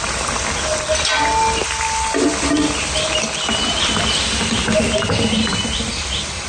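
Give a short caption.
Vermicelli-coated plantain vadais deep-frying in hot oil in a kadai, a steady sizzle, with a few sharp clinks of the metal slotted spoon against the pan as the fried vadais are lifted out.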